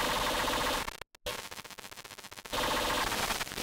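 Loud, harsh, heavily distorted noise. It cuts out briefly just over a second in, then breaks into a rapid, even stutter of pulses before returning to a steady distorted drone.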